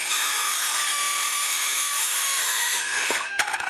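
Circular saw cutting through a polypropylene plate lock board, running loud and steady with a high whine, then winding down about three seconds in. Two sharp knocks follow near the end.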